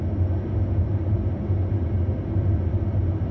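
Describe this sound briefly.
Steady interior noise of a Bombardier Challenger 350 jet on approach: a low drone of airflow and its Honeywell HTF7350 turbofans.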